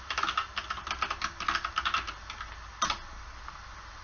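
Typing on a computer keyboard: a quick run of keystrokes for about two and a half seconds, then one louder click about three seconds in.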